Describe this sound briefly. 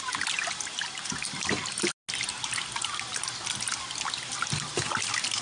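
Vegetables being washed by hand in a stainless steel bowl of water: water splashing and sloshing, with a few louder surges of splashing and small knocks of vegetables against the bowl.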